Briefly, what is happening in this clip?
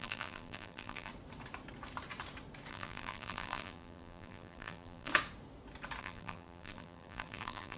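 Typing on a computer keyboard: quick runs of key clicks broken by short pauses.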